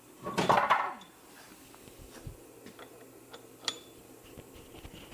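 Small metal clicks and taps as a straight edge is set into a milling-machine vise, over a steady low shop hum. About half a second in there is a louder, rough sound lasting under a second.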